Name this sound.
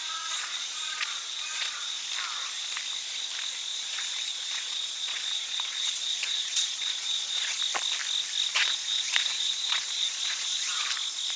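insects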